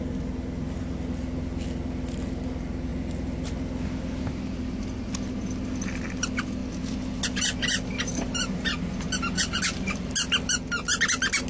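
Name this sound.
squeaky toy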